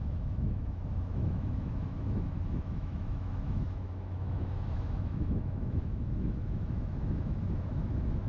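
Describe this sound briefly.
Honda CBR650F's inline-four engine running steadily while riding, with heavy wind buffeting on the microphone.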